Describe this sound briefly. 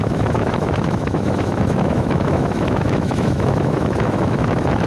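Steady wind rushing over the microphone, mixed with the running and road noise of a Bajaj motorcycle moving at road speed.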